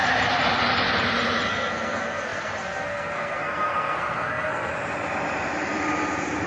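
Jet airliner flying over: a steady engine noise with a faint whine above it.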